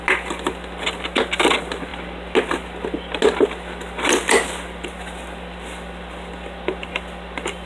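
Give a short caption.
Hands handling a clear plastic retail box: irregular clicks, taps and crackles of the plastic.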